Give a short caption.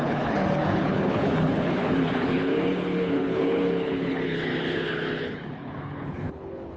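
Drag-race cars, among them a supercharged Jeep Grand Cherokee Trackhawk and a McLaren, accelerating hard at full throttle. The engine notes climb in pitch and drop back at each gear change, again and again, with abrupt cuts from one run to the next.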